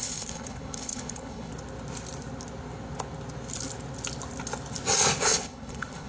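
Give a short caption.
Plastic disposable gloves crinkling and rustling as hands tear apart a seaweed rice ball and handle chicken feet, with scattered noisy rustles.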